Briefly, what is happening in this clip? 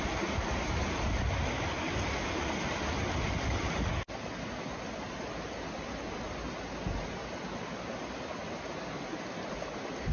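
Steady rush of a mountain river's flowing water, with occasional low bumps of wind on the microphone.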